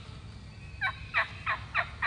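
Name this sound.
wild turkey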